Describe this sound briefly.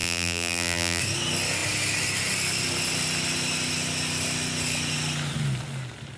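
A lifted first-generation Dodge Ram pickup's engine revving up and down several times as it churns through mud.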